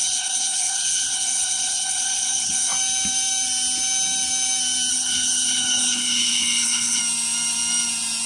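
Small electric motor in a 1/14 scale RC truck running steadily with a whine, driving the threaded axle-lift mechanism, then cutting off suddenly near the end.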